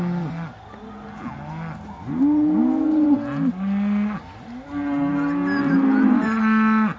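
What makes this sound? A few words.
cow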